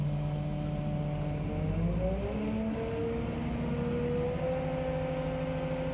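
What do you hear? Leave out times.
A Kato mobile crane's diesel engine running under load while it lifts a bundle of shuttering timber.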